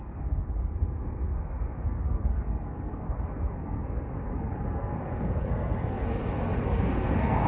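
Airbus Voyager KC3's twin Rolls-Royce Trent 700 turbofans at take-off power as the jet climbs away: a broad, low jet rumble that grows louder and brighter over the last few seconds.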